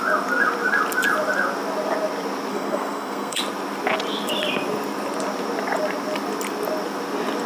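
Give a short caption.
Wet mouth sounds of a person eating a ripe mango by hand: biting into the flesh, sucking it off the skin and chewing.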